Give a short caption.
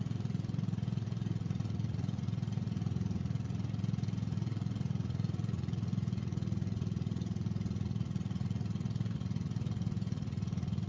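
Engine of a motorized bangka outrigger boat running steadily while the boat is under way, over a steady hiss of wind and water.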